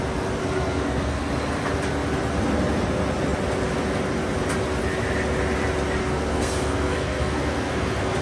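Steel rolling mill running: the roll stands and their drives make a steady, loud mechanical din with a constant hum as red-hot bar passes through the rolls. There are two short metallic clicks, about four and a half and six and a half seconds in.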